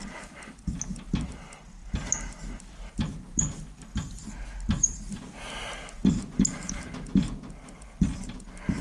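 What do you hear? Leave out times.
Footsteps on a floor.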